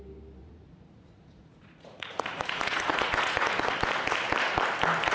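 A choir's last held chord fades away and, after a hush of about a second, an audience breaks into applause about two seconds in, loud, steady clapping that keeps going.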